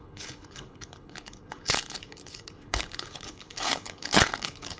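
A trading-card pack wrapper being torn open and crinkled by hand, a run of crackling with a few louder sharp crackles about two, three and four and a half seconds in.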